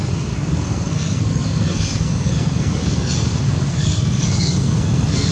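Steady low rumble of wind buffeting the microphone. Short high falling chirps come through it about once a second.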